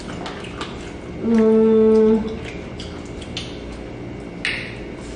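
A woman's closed-mouth 'mmm' hum, one steady note held for just under a second about a second in, the sound of a speaker thinking mid-sentence. Soft clicks and smacks of eating shrimp, with one sharper click near the end.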